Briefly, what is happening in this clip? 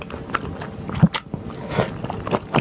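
Close-miked eating sounds from a mouthful of spicy stir-fried gopchang (intestines) with chewy Chinese glass noodles: wet chewing and slurping of noodles, with many short smacking clicks.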